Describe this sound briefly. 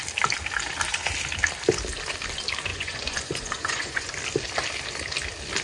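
Liver fritters frying in hot oil in an enamel pan, a dense sizzle full of crackles.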